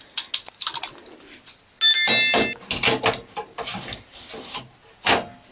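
Drive caddies sliding into a tower server's hot-swap drive bays: a series of sharp clicks and scrapes as they go in and latch, with a brief high metallic ring about one and a half seconds in, the loudest sound.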